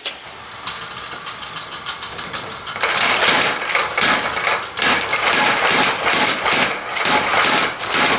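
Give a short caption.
Power hammer striking a red-hot 1¼-inch round steel rod in a fast, steady run of blows, drawing it out to forge a wagon brake lever.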